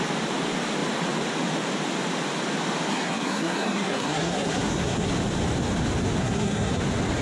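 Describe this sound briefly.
Surf breaking and washing up over the sand, a loud steady rush, with wind buffeting the microphone.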